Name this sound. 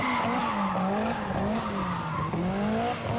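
drift car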